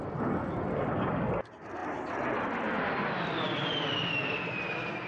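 A-10 Thunderbolt II flying by, its twin TF34 turbofans giving a steady jet rush with a high whine that falls in pitch as it passes. A louder rush of noise cuts off abruptly about one and a half seconds in, before the whine sets in.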